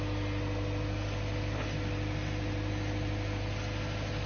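JCB 3DX backhoe loader's diesel engine running steadily at an even speed, heard from inside the operator's cab, with a constant low hum.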